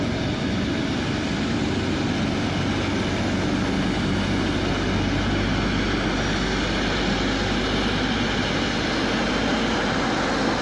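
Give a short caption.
Boeing 777-300's twin jet engines running at taxi power, a loud steady rumble and hiss.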